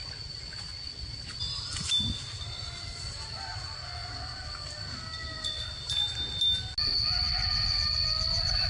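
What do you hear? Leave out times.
Outdoor ambience: a steady high-pitched tone throughout, with a low rumble and a few sharp clicks and knocks.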